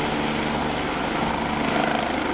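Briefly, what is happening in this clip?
Medical helicopter running on the pad and lifting off: steady rotor drone with turbine whine.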